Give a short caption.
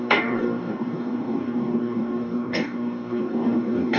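Small bench grinder running with a steady hum while the teeth of a five-tooth circular saw disc are sharpened on its stone.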